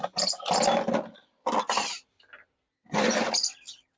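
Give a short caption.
Irregular clatter and rustle of small feeding bowls and a water bucket being handled and filled.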